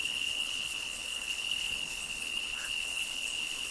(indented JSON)
{
  "title": "Via Campagna Sud, Sassetta LI, Italia - Midnight @ Pian delle more",
  "date": "2018-09-21 23:45:00",
  "description": "B&B after dinner, crickets, birds, dogs.\nRecorded with a TASCAM DR-05 (with some noise because handheld - sorry)",
  "latitude": "43.13",
  "longitude": "10.65",
  "altitude": "179",
  "timezone": "Europe/Rome"
}